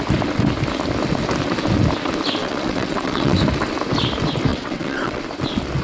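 Stuffed whole chickens simmering in broth in a large open aluminium pot, the liquid bubbling and popping irregularly. A few short high chirps sound faintly now and then.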